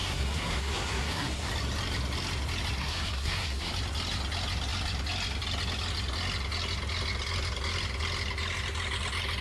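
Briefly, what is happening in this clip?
Ford flathead V8 idling steadily.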